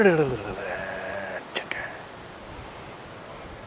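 A person laughing for about the first second and a half. The laugh starts high and slides down in pitch. After it come a single click near two seconds in and a faint steady outdoor background.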